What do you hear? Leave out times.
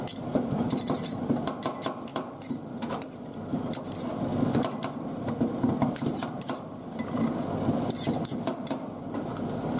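Metal spatulas chopping and scraping tomato against a flat aluminium cold pan.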